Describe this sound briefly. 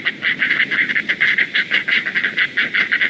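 Great blue heron nestlings giving a rapid, continuous clacking begging call as a parent arrives at the nest to feed them.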